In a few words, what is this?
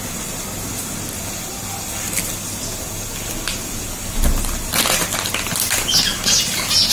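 handling noise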